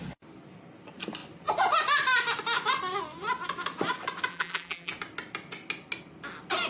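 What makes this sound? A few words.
baby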